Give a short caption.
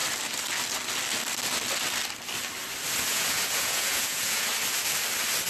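Crinkly gift wrapping being crumpled and pulled open by hand.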